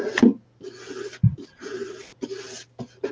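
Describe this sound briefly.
Scattered clicks, taps and crackling from a small plastic mould packed with bath bomb mixture being handled and pressed, in short irregular bursts with brief silent gaps between them.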